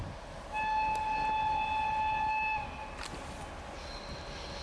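ChME3 diesel shunting locomotive sounding one steady, high-pitched whistle for about two seconds as it approaches.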